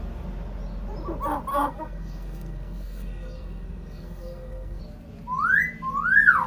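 Common hill myna giving two loud whistles a little past the middle: the first rises and holds, the second rises and falls. A short softer call comes about one and a half seconds in.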